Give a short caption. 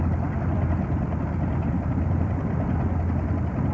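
Farmall tractor engine running steadily at low idle as the tractor creeps along slowly.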